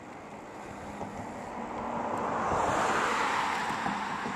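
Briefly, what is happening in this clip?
A car passing on the road.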